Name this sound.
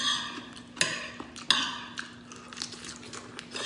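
eating crab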